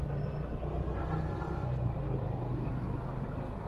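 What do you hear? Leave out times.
A vehicle engine running steadily at low revs, with road and traffic noise, while the vehicle turns around.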